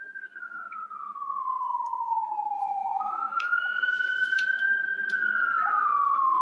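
An emergency vehicle siren wailing, its pitch sliding slowly down, jumping back up about halfway through, then sliding down again. It grows steadily louder as it approaches.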